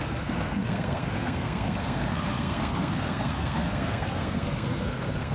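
Floodwater rushing and churning through a concrete canal outfall: a loud, steady whitewater rush.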